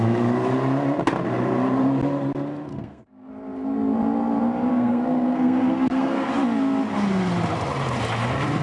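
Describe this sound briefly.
Rally car engines revving hard on a gravel stage, climbing in pitch through the gears.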